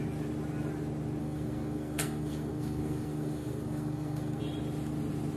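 Steady low machine hum with a few fixed tones, like a household appliance running, and a single sharp click about one and a half seconds in.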